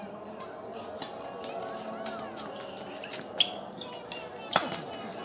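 Badminton rackets striking a shuttlecock in a rally: two sharp, crisp hits about three and a half and five seconds in, over steady background chatter. A person laughs loudly right at the end.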